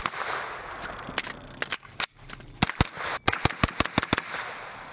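CZ Scorpion EVO 3 S1 9mm carbine fired in quick semi-automatic strings: a few shots at the start, scattered single shots, then a fast run of about seven shots, each crack followed by echo.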